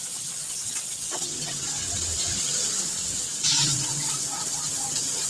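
Chopped tomatoes sizzling in hot oil in a wok with sautéed garlic and onion, a steady hiss that surges louder about three seconds in as the pan is stirred.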